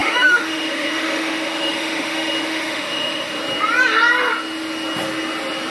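Vacuum cleaner running steadily with a constant motor whine. Two short, high squeals sound over it, about half a second in and about four seconds in.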